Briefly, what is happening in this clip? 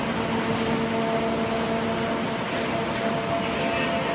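Pet food processing line machinery running: a steady, even drone with a constant hum.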